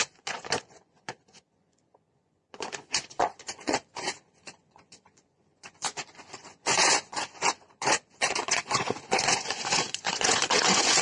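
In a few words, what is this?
plastic crinkling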